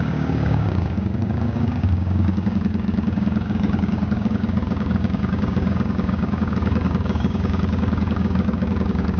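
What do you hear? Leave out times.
Engine of a Honda CG Today motorcycle built up to 370 cc, running steadily and revved up and down a few times.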